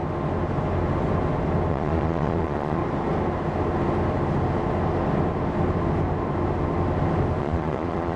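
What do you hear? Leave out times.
Steady engine drone: a low rumble with several constant hums, and a rushing noise over it, running unchanged.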